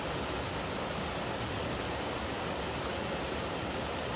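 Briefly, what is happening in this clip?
Twin small waterfalls of a mountain stream pouring over boulders into a rocky pool: a steady rush of water.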